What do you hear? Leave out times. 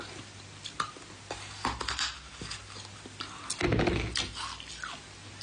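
Ice being bitten and chewed.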